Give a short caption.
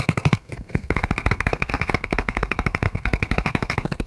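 Fingers tapping rapidly on a green plastic gift card held close to a microphone.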